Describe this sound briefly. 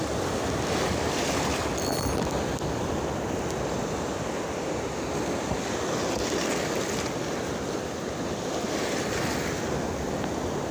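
Choppy sea waves splashing and churning around a small boat, with wind buffeting the microphone.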